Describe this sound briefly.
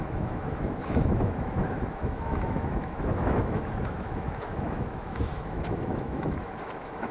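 Wind buffeting the microphone during a bicycle ride: an uneven rumble over road and street noise, with a few light clicks.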